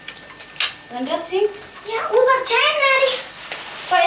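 A young child's high voice talking, without clear words, preceded by a single sharp click just under a second in.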